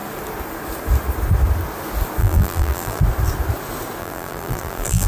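Soft, low handling thuds and knocks of gloved hands working over a ceramic plate, setting food down, with a sharper knock and click near the end.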